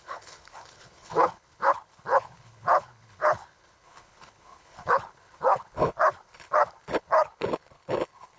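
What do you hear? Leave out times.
Groenendael (Belgian Shepherd) barking repeatedly in play at another dog guarding a toy.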